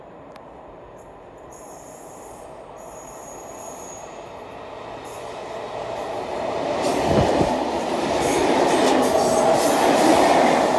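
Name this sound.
train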